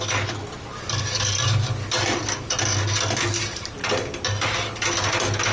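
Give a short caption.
A long-handled utensil stirring Parmesan curds in whey in a metal pot during the cook.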